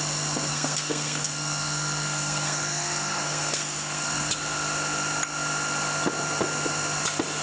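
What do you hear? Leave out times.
Automatic cylindrical candle head sharpening machine running: a steady motor hum and whine, with irregular sharp clicks and clacks from its mechanism.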